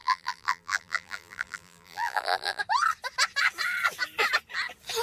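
A young boy laughing hard, first in quick short bursts, then in longer rising and falling whoops.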